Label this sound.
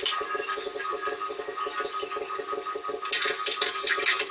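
scrub brush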